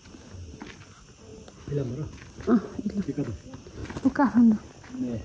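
A few short bursts of a person's voice, about one and a half seconds in and again near the end, over a steady high-pitched chirring of crickets.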